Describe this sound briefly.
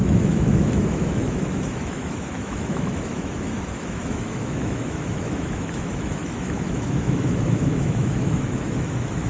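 Steady summer rain falling with a low rumble of thunder.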